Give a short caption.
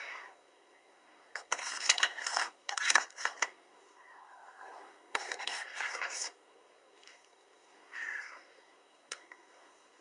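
Pet cats meowing again and again, about ten separate meows, while cat food is served.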